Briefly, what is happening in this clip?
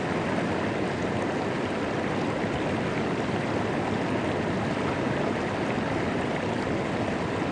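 Shallow stream rushing over rocks and riffles: a steady, even rush of water.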